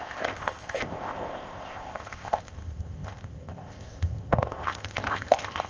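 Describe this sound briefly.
Wet sand-cement chunks crumbled and squeezed by hand in a basin of water: gritty crunching and crackling with sloshing and dripping water.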